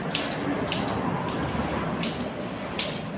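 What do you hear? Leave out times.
Grooming scissors snipping through a small dog's matted coat: a dozen or so short, sharp snips at an uneven pace, often in quick pairs.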